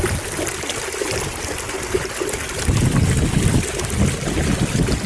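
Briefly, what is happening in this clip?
Water rushing and splashing past a canoe moving under an electric trolling motor.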